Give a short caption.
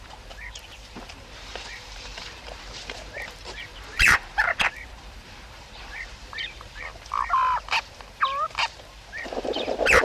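Bird calls.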